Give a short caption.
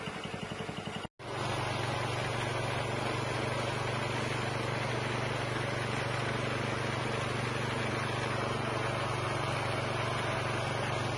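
Small stationary engine running steadily, driving a belt-driven chicken meat-and-bone grinder while meat is fed through.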